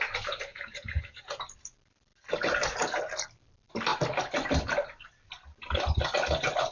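Water poured from a plastic bottle into a plastic jug, splashing in four spells with short pauses between.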